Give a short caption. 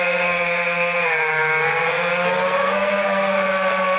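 FPV quadcopter's motors and propellers whining steadily.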